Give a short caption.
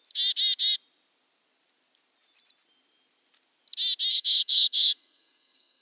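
Black-capped chickadee calling.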